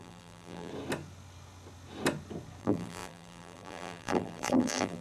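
Wooden pieces being handled against a wooden deck beam: a square and a thin wooden strip set down and moved, giving a few separate knocks and taps, the loudest cluster near the end.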